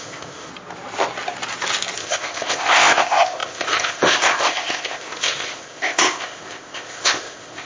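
Plastic shrink-wrap crinkling, then a cardboard trading-card box being opened and its foil card packs rustling as they are pulled out and set down, with scattered clicks and taps.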